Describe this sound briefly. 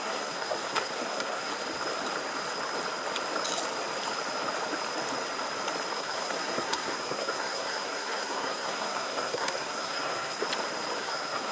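Shallow rocky stream rushing and burbling steadily over stones, with a thin, steady high tone running under it.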